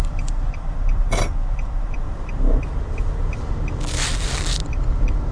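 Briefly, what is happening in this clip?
Steady road and engine rumble inside a moving Nissan sedan's cabin.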